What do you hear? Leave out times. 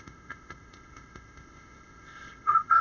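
A man whistling a short tune: three quick low notes.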